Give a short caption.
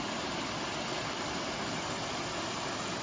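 Mountain stream rushing steadily over granite slabs and rocks.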